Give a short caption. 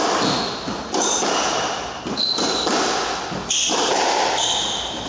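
Squash rally.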